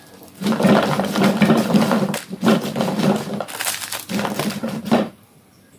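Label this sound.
frying food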